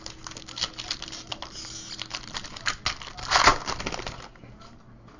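Foil wrapper of a trading-card pack being torn open and crumpled by hand: a dense crackling crinkle, loudest a little under four seconds in.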